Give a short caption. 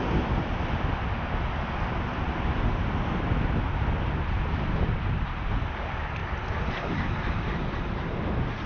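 Steady rush of wind buffeting a bicycle-mounted action camera's microphone while riding along a city street, mixed with road traffic.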